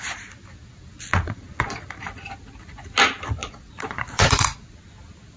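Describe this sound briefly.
Hardcover sketchbook being handled: paper pages turned and rustled, with scattered small clicks and taps.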